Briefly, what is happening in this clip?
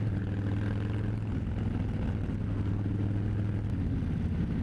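Harley-Davidson V-twin motorcycle engine running while riding, its pitch drifting gently up and down with the throttle.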